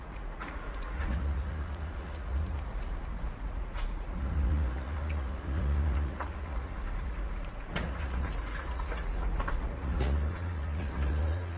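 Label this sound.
vehicle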